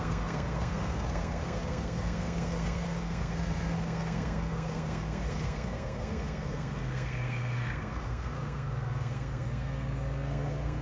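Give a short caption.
2016 Ford Focus RS's turbocharged 2.3-litre four-cylinder engine heard from inside the cabin at track pace, its pitch rising again and again under throttle and dropping at each lift and gear change. Steady road and wind noise runs beneath it.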